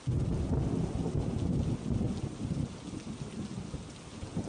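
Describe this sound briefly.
Heavy rain drumming steadily on a tin roof, with thunder.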